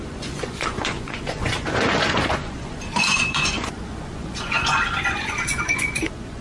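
Glassware and dishes knocked lightly onto a table, a ringing glass clink, then water poured into a stemmed glass for about a second and a half, stopping a little over five and a half seconds in.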